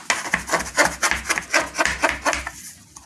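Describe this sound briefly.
Chef's knife chopping cooked shrimp, chicken and beef on a plastic cutting board.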